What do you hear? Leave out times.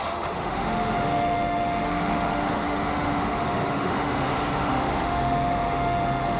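John Deere 5045E utility tractor's 2.9-litre three-cylinder diesel engine running steadily as the tractor drives.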